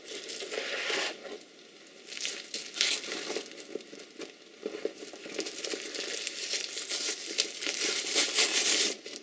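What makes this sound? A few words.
plastic packaging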